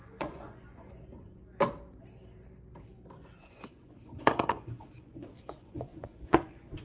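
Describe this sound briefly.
Kitchen handling noises as food is spooned from a pan into glass meal-prep containers and bamboo lids are fitted on.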